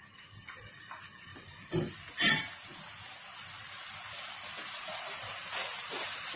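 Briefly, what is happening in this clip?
Beaten egg frying in hot oil in a non-stick pan.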